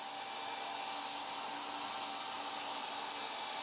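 Yattich YT-191 500-watt electric paint sprayer running while spraying: a steady, very noisy high-pitched whine from its motor over a rush of air. It is loud enough to call for ear protection.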